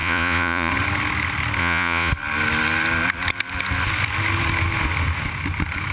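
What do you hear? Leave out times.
Motocross dirt bike engine at race pace, its pitch climbing and falling again and again as the rider works the throttle and gears, with a few brief dips in the sound along the way.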